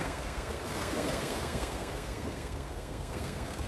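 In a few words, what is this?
sea waves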